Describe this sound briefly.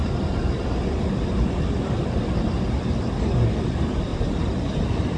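Seoul Metro Line 1 rheostat-controlled electric train approaching slowly from a distance: a steady low rumble.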